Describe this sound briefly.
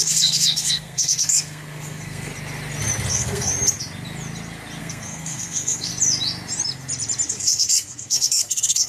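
Brown-throated sunbird singing in bursts of high, fast chirping trills. There are four or so phrases with short pauses between them.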